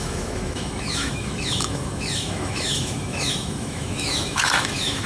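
A bird calling: a run of short chirps, each sliding downward in pitch, about two a second, with a brief rustle about four and a half seconds in.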